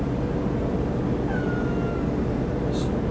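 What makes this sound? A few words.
cat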